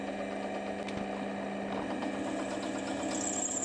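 Drill press motor running with a steady hum while a twist bit drills into a hardened steel clamp bar. About three seconds in, a high-pitched squeal of the bit cutting the steel sets in.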